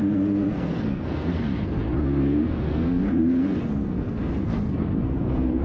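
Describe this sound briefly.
Kawasaki dirt bike engine heard up close from on board, revving hard and dropping off again and again as the rider works the throttle and gears over rough off-road terrain.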